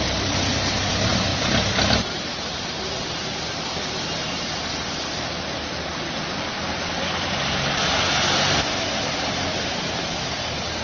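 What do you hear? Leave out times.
Motor vehicles driving through a flooded street: a steady wash of splashing water and tyre spray with engine noise, changing abruptly several times between takes.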